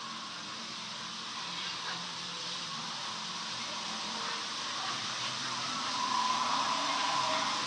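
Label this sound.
ride ambience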